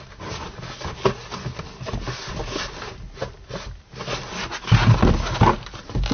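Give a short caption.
Cardboard being handled and worked by hand.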